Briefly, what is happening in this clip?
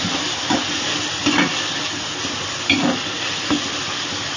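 Carrots, beans and peas frying in oil in a kadhai with a steady sizzle.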